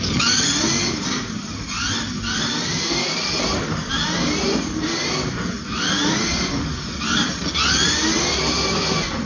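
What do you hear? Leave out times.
Kyosho Mini-Z MR-03 RWD 1/28-scale RC car's electric motor and gears whining as it laps the track.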